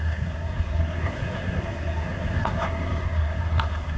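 Range Rover L405 engine running at low revs as the SUV crawls through deep mud ruts, a steady low rumble. Two sharp clicks a little past halfway, about a second apart.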